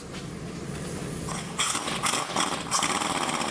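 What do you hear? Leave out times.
Orbital sander running on a car hood, sanding off the soft black transport primer down toward bare metal.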